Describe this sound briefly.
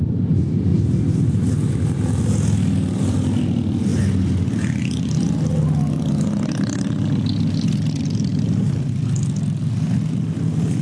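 Steady, deep rumble of a long column of large touring motorcycles riding in procession, with no single bike standing out.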